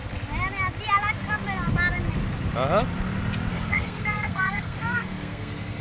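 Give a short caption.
People talking in short phrases over a steady low rumble.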